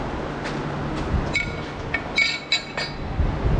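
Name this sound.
metal parts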